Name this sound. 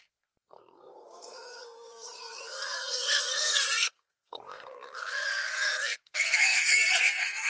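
wild boar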